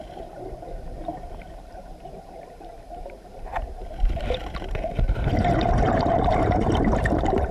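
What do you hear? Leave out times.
Scuba diver breathing underwater through a full-face mask and regulator.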